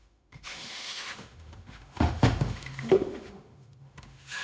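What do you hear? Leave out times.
Scraping and digging out loose plaster along a crack with a metal putty knife and a pointed tool. It comes as many short scraping strokes.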